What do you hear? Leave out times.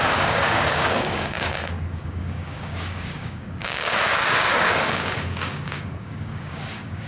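Large cardboard box being turned and slid about on a wooden table: rustling, scraping noise in several swells.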